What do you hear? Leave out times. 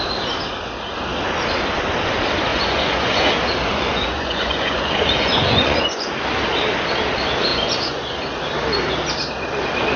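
Songbirds chirping and singing over a faint steady outdoor hiss.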